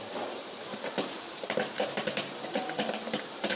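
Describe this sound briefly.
Armadillo rooting and digging at a cork bark log.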